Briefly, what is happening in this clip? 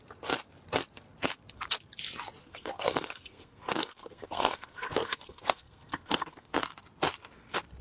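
Close-miked crunching of frozen ice wedges topped with passion fruit pulp and seeds, being bitten and chewed.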